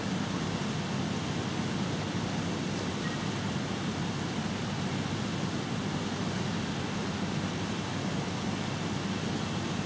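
Steady, even hiss of a hushed indoor diving-pool hall, with no distinct sounds standing out.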